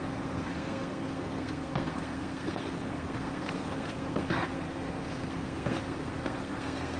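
Wooden spatula stirring and scraping a thick chicken mince filling around a non-stick frying pan, with scattered knocks of the spatula on the pan, the sharpest about one and a half seconds in. A steady low hum runs underneath.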